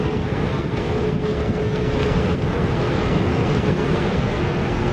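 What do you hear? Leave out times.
Diesel engine of the lake freighter Herbert C. Jackson running as the ship passes close by.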